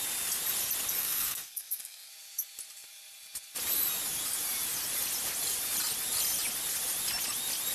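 Rotary tool spinning a small wire brush against the brass ferrule of a machete handle: a high, scratchy whine with wavering squeals. It stops about one and a half seconds in, leaving a few light clicks, and starts again about two seconds later.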